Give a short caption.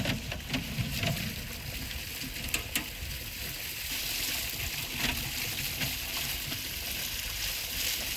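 Water gushing from a pipe and splashing over fresh green bamboo tubes as they are rinsed by hand.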